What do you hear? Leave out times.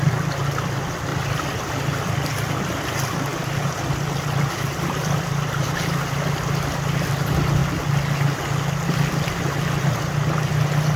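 Steady wind rushing over the microphone, with the noise of wind-ruffled water, on a breezy lakeshore.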